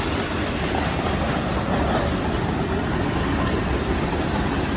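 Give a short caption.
Cars of a Norfolk Southern mixed freight train rolling past at close range: a steady noise of steel wheels on the rails as hoppers, boxcars and tank cars go by.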